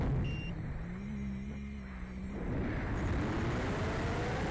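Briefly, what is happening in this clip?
Phoenix 215 racing quadcopter's motors and propellers whining in flight, heard from a camera mounted on the frame.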